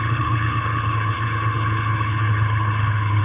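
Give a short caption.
Motorcycle engine running at road speed while riding.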